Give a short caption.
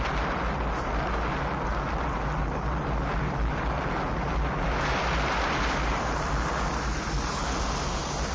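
Steady rush of wind on an action camera's microphone while riding, over road noise and a low steady hum.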